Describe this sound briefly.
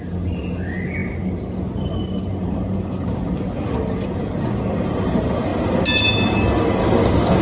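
Metre-gauge Kirnitzschtalbahn tram and its trailers passing close by, a rumble of wheels on rail that grows steadily louder.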